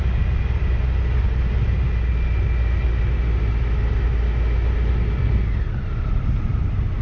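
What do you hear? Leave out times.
Triumph Tiger 1200's three-cylinder engine running as the motorcycle rides along, with heavy wind rumble on a bike-mounted camera and a steady high whine.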